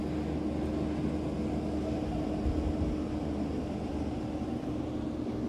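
Steady room hum with one constant faint tone, and a brief low bump of the phone being handled about two and a half seconds in.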